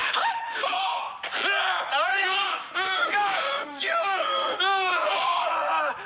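Two young men letting out short, repeated yells, screams and laughs as they are jolted by shock collars.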